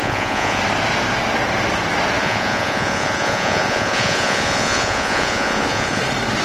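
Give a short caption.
British Rail Class 47 diesel locomotive, its Sulzer twelve-cylinder engine running steadily as it hauls coaches past.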